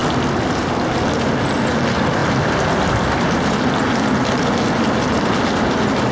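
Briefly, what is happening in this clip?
Steady outdoor rushing noise.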